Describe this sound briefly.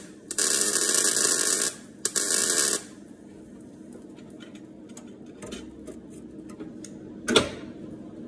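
MIG welder crackling as it welds sheet-steel body panel.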